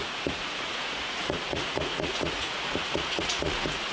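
Cleaver slicing pickled vegetables on a plastic cutting board: quick even knocks of the blade striking the board, about four to five a second, after a short pause near the start.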